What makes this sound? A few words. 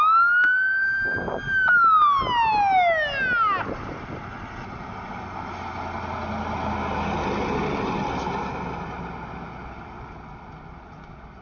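siren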